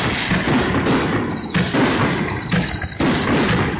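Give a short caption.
Fireworks going off in a dense barrage of loud booms and bangs, one after another.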